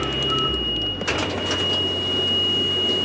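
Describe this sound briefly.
Rough-terrain four-wheel-drive scissor lift driving with its engine running.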